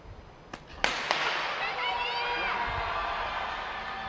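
Starting gun fired once about a second in, a sharp echoing crack that signals the start of the 800 m race, followed by spectators shouting and cheering.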